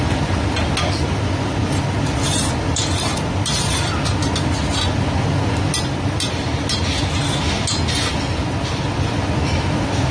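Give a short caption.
Metal spatula scraping and tapping on a flat stainless steel griddle as eggs fry on it, in scattered short clicks over a steady low background hum.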